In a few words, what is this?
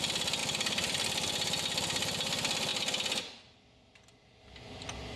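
impact wrench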